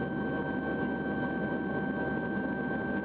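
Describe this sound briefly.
Cabin noise of a YS-11 airliner in cruise, its two Rolls-Royce Dart 10 turboprop engines running steadily: a low rumble with a steady high whine on top, heard from inside the cabin.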